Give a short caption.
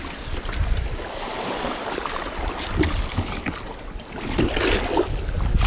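Shallow seawater splashing and sloshing as someone works in the shallows, with wind buffeting the microphone.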